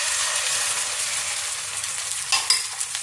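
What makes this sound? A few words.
frying egg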